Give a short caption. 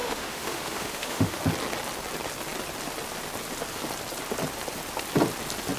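Steady rain falling on hard surfaces, with a few short knocks through it.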